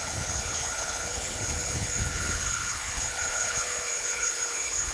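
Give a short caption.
Twin 90 mm Vasa electric ducted fans of an RC F-35B VTOL model hovering: a steady high whine made of several held tones. Under it is a gusty low rumble of wind buffeting the microphone.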